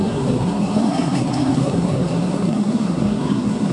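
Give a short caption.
Steady low drone of an engine idling, unchanging in pitch.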